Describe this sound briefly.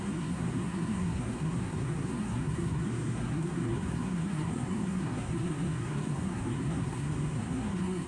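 Steady hum and rush of a central air-conditioning air handler running, heard through the ceiling return-air grille, with a few faint steady tones over it.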